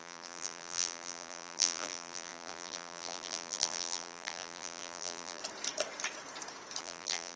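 A Rottweiler chewing a whole raw turkey: irregular crunching and clicking of its teeth on meat and bone, several clicks a second, with a few louder crunches about one and a half and three and a half seconds in.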